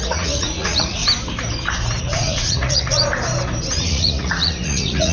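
Many small songbirds chirping and calling at once, with short, high, arched chirps repeating every fraction of a second, over a steady low hum.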